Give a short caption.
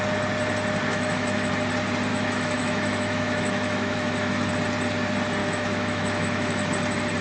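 Dodge WC-54 ambulance's flathead straight-six engine running steadily while driving, heard from inside the cab, with a constant drone mixed with road noise.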